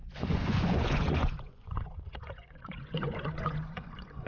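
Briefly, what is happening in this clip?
A person jumping into the sea.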